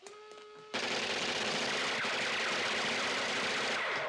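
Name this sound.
gunfire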